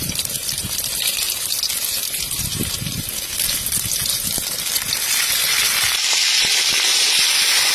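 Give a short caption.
Garlic, root slices and leaves sizzling in hot oil in a large metal wok, with a metal spatula clicking and scraping against the pan.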